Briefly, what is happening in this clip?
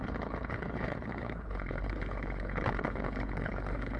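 Royal Enfield Himalayan's 411 cc single-cylinder engine running through an Akrapovic exhaust with the dB killer removed, heard while riding.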